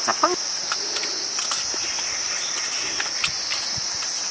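Steady high-pitched chirring of insects, with scattered light clicks and taps.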